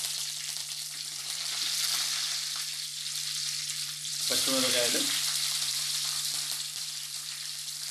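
Curry leaves sizzling and spluttering in hot oil during a tempering (tadka). The sizzle swells about four and a half seconds in, as chopped green chillies are dropped into the oil.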